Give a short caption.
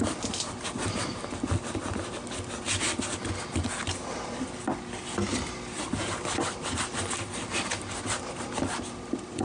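Fingers rubbing moisturizing cream into the leather palm lining of a Zett custom infielder's baseball glove: an irregular scratchy rubbing of skin on leather, with scattered small knocks and clicks as the glove is handled.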